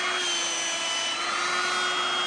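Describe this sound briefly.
Small red handheld vacuum cleaner running with a steady motor whine, its suction rush swelling and fading again and again as the nozzle is worked over a cat's fur.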